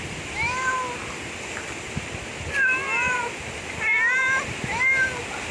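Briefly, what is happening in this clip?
Several hungry cats meowing: a handful of short, arched meows, some overlapping.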